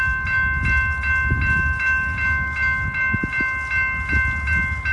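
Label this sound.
crossing bell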